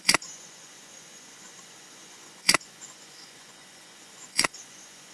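Three sharp computer mouse clicks about two seconds apart, the middle one a quick double click, as the slides of a presentation are clicked through.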